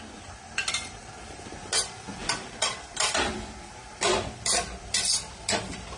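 Metal kitchen tongs clicking and tapping against a stainless steel frying pan as garlic cloves are set into the oil: about ten sharp clinks at irregular intervals.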